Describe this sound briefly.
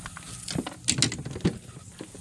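Knocks and taps from handling a just-caught largemouth bass over a cooler on the boat deck, a handful of sharp strikes over a steady low hum.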